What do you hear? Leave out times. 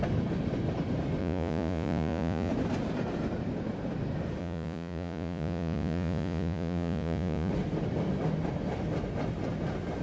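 Freight train of covered hopper cars rolling past: a steady rumble of wheels on rail, with sharp clicks now and then as the wheels cross the rail joints.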